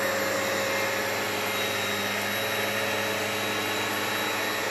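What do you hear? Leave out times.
Hoover Power Path upright carpet cleaner running steadily while cleaning carpet.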